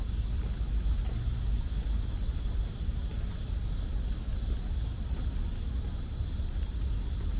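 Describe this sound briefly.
Steady, high-pitched chorus of crickets and other insects, unbroken throughout, over a low rumble.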